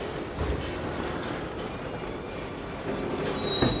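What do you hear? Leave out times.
Tank cars of a slow-moving freight train rolling past: a steady rumble of wheels on rail.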